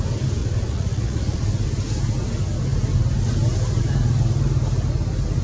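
Steady low engine rumble of an idling motor vehicle, growing slightly louder about two and a half seconds in.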